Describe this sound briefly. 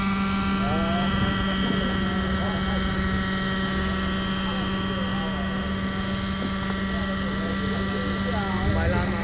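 Radio-controlled model helicopter's glow-fuel engine and rotors running steadily at hover, a high engine whine whose pitch rises and falls slowly several times.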